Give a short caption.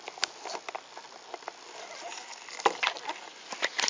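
Plastic packaging bags crinkling and rustling as parts are unwrapped and handled, with scattered light clicks and knocks.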